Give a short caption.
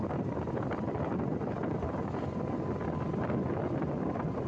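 Ride inside a moving auto-rickshaw.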